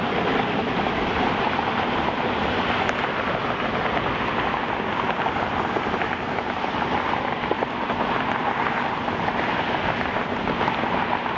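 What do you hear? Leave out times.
Steady jet engine roar from airliners moving on the airfield, with wind on the microphone.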